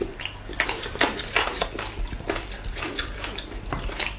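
Eating sounds: irregular soft clicks and smacks of people chewing food eaten by hand, with a spoon clinking in a stainless steel bowl near the end.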